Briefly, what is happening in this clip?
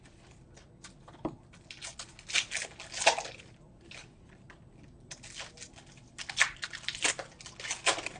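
Football trading-card boxes and packs being handled on a table: a run of sharp clicks and taps.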